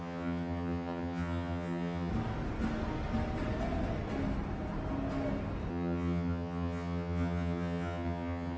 neoscenes: guitarist near the Quay